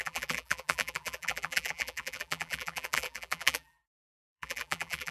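A fast run of sharp key clicks like typing, stopping about four seconds in and starting again after a short pause.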